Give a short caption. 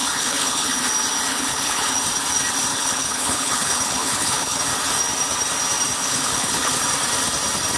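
Band sawmill running, its blade cutting lengthwise through a large log with a steady whining machine noise.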